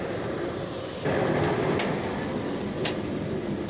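Handling noise as a plastic storage box is set down and shifted on a metal hand cart: a scraping, rattling noise that grows louder about a second in, with two sharp clicks.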